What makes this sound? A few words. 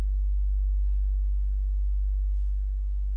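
drone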